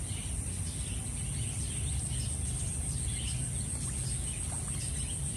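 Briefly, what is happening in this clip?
Outdoor ambience: a steady, high-pitched insect drone with scattered bird chirps over a low rumble.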